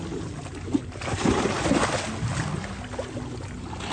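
Small sea waves lapping and sloshing against the shore in irregular surges.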